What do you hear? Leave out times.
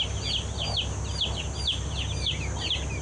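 Chickens peeping.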